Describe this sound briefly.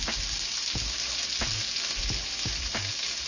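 Sliced onions, carrots, bell peppers and thyme sizzling in hot oil in a frying pan.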